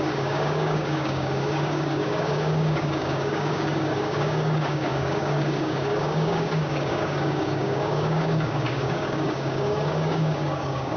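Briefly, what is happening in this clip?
Forge blower running steadily, forcing air into the solid-fuel forge fire as the work is brought up to welding heat.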